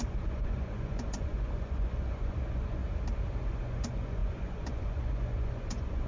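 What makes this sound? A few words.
clicking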